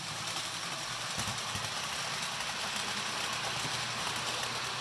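OO gauge model InterCity 125 train running along the track: a steady hum with an even hiss.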